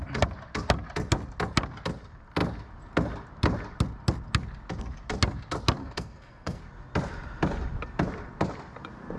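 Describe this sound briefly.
Hand hammer driving nails into new pine boards laid over the old plank roof deck.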